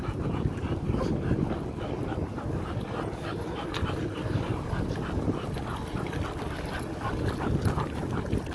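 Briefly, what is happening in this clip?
A dog whining and yipping close by, in short irregular cries, while dogs splash through shallow seawater over a steady low rumble.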